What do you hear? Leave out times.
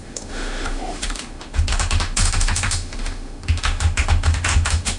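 Typing on a computer keyboard.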